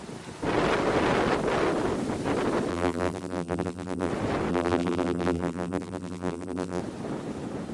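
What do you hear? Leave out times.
Wind buffeting the microphone.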